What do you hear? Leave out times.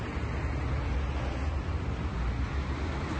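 Steady road-traffic noise from cars moving slowly along a busy city street, with a heavy low rumble.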